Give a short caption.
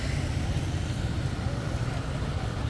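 Steady low rumble of motorbike and street traffic, with no single sound standing out.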